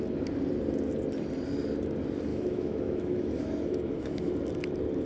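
Boat motor running with a steady low hum, with a few faint clicks over it.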